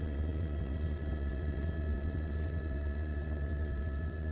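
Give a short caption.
Helicopter's turbine engine and rotor heard from inside the cabin as it comes in to land: a loud, steady low rotor throb with a steady multi-tone turbine whine above it.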